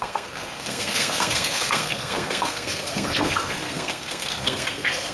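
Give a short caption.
A litter of Great Dane puppies scuffling and playing on a tiled floor: a busy, irregular clicking and pattering of claws and paws on the tiles, with small puppy whimpers among it.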